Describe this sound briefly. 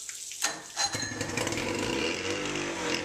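1986 Johnson 50 hp two-stroke outboard motor running on a garden-hose water supply.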